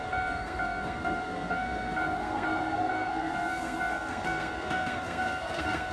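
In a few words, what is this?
level crossing alarm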